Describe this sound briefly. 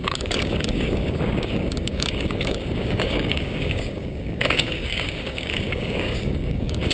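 Mountain bike ridden fast down a dirt and gravel trail, heard from a chest-mounted camera: a steady heavy rush of tyre rumble and wind on the microphone with rattling clicks from the bike.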